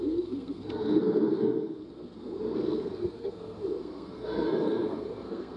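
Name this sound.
voices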